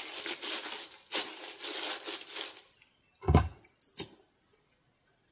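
Dry leaves crumpled and rustled by hand as tinder for a small fire, for about three seconds. Then a dull thump of a flat stone set against the rocks of the fire ring, with a lighter knock just after.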